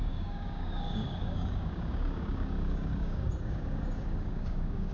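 Road traffic with a car driving past close by, over a steady low rumble. A few short high chirps come about three to four seconds in.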